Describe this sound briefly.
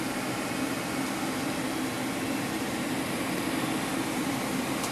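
Boeing 767-300 cabin noise heard inside the cabin at a window seat near the wing engine: a steady low roar of the jet engines and rushing air during the descent on approach.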